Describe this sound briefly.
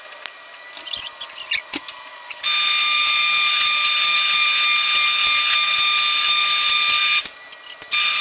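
Drill press running with a steady high-pitched whine while a Forstner bit bores overlapping holes to clear out a mortise in a wooden workbench leg.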